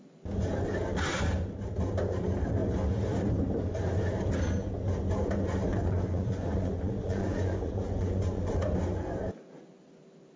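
A machine runs for about nine seconds with a steady low hum and a dense rattle, starting abruptly about half a second in and cutting off abruptly near the end.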